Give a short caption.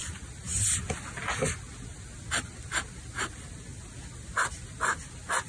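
Steel medium nib of a Benu Talisman fountain pen scratching on grid paper in many short, separate strokes as letters and hatching lines are drawn.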